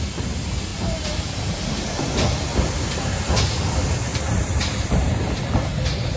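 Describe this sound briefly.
GWR 57xx-class pannier tank locomotive 7714 working under steam: a steady hiss of steam with uneven chuffs.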